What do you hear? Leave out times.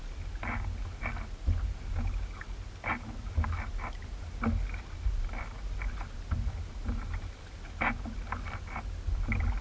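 Hobie Revolution 16 kayak moving over flat water.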